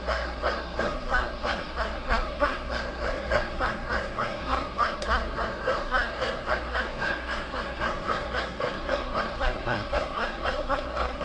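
MTH O scale model steam locomotive's sound system chuffing steadily, about three hissing exhaust beats a second.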